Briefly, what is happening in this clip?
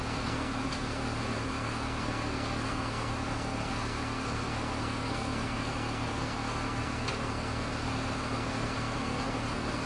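City bus engine running steadily, heard from the driver's seat over the hiss of heavy rain and a wet road.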